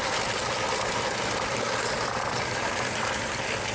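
Lionel O-gauge model freight train rolling past on three-rail track: a steady rumble and rattle of metal wheels on the rails with a low hum, growing slightly fainter near the end as the cars move away.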